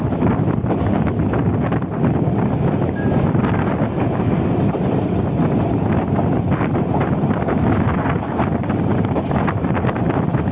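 Sri Lankan rail car T1 515 running along the track, heard as a steady rumble under heavy wind buffeting on the microphone held out of its window.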